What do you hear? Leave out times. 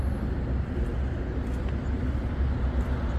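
A vehicle engine running at a steady idle, a deep low rumble with no change in pace.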